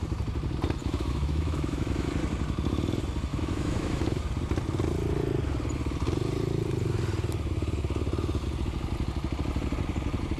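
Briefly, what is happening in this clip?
Kawasaki KLX dual-sport motorcycle's single-cylinder four-stroke engine at low town speed, heard from the rider's seat, its note rising and falling with the throttle.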